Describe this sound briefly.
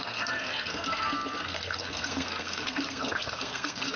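Water trickling and splashing steadily into a fish pond.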